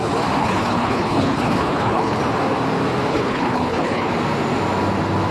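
A man's voice talking over loud, steady background noise.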